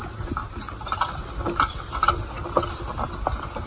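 A pair of mares walking in harness, pulling a logging forecart that skids a poplar log over dirt: uneven hoof clops, several a second, over a low steady rumble.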